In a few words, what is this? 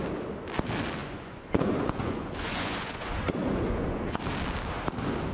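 fireworks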